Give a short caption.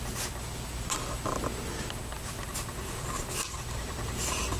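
Handling noise from a handheld camcorder being panned: scattered soft clicks and short rustles over a steady low hum.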